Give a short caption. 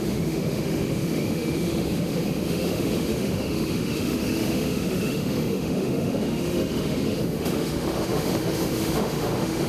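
Motorcycle engine running as the bike is ridden along a road, with steady, heavy wind rumble on the microphone.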